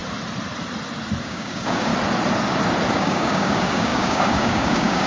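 Steady rushing of a shallow stream and of water pouring over a small concrete weir. The rush gets abruptly louder about one and a half seconds in.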